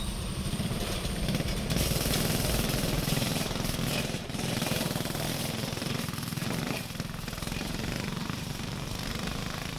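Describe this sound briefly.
Two small 196cc single-cylinder mini-bike engines, fitted with performance parts and an aftermarket muffler, running hard as the mini bikes ride around.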